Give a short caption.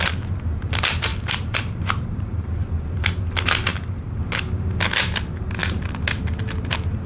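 Moyu RS3M 2020 3x3 speed cube being turned fast in a timed solve: sharp plastic clicks of the layers snapping round, in quick irregular bursts.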